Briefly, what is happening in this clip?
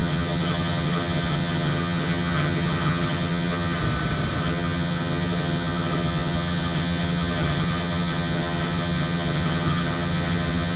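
Jet turbine running at a steady pitch, a constant high whine over a low rumble, around an F-4E Phantom with its ground start cart hooked up.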